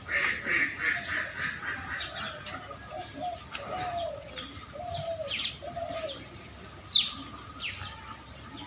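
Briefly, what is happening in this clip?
Small birds chirping and twittering throughout, with short high calls coming in quick clusters.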